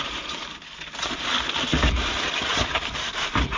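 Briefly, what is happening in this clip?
Bagged and packaged food being rummaged through in a dumpster: plastic packaging crinkling and rustling, with irregular knocks and thumps as items are moved.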